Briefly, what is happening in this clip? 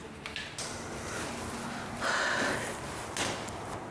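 A door being opened and shut.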